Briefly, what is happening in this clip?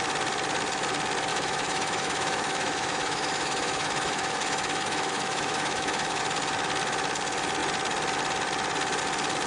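Cine film projector running: a steady mechanical whirr and rapid clatter with a constant hum-like tone, unchanging throughout.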